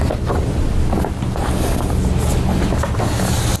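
Handling noise from a hardcover book being picked up and turned over: soft rustling with a few light knocks and taps, over a steady low room hum.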